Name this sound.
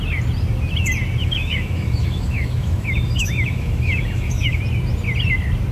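birds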